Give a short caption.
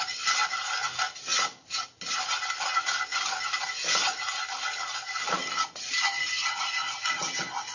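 Wooden spatula stirring and scraping ground pepper and turmeric through a little coconut oil in a nonstick frying pan. A few strokes come first.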